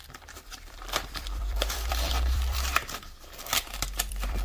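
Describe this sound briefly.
Plastic shrink wrap being torn open and crinkled by hand while a boxed card deck is unwrapped.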